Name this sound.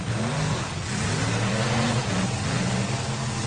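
car engine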